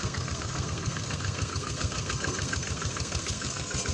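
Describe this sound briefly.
The single-cylinder diesel engine of a two-wheel hand tractor running steadily, its firing strokes coming as a rapid, even knock.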